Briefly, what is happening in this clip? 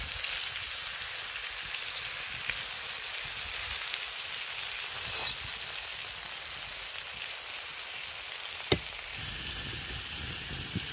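Food sizzling and frying in a hot pan: a continuous hiss that drops and rises in sudden steps a few times.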